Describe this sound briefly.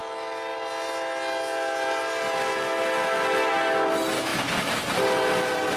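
Air horn of an approaching CSX freight locomotive.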